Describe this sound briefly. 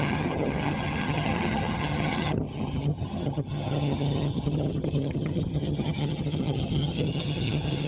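Rice combine harvester engine running steadily under load.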